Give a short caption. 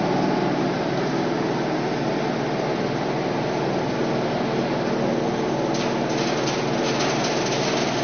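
Rectangular vibro screen running: a steady mechanical hum from its vibratory motor.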